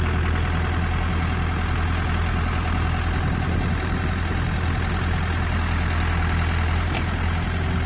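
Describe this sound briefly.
Perkins four-cylinder diesel engine of a 1999 Scattrak 1750D skid steer running steadily.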